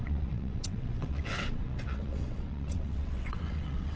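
Small fly-tying scissors snipping the corners off foam on a fly: a few short, sharp clicks over a steady low hum.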